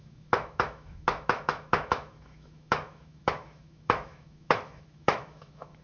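Chalk tapping and scratching on a blackboard as a matrix is written: about a dozen short, sharp taps at uneven intervals.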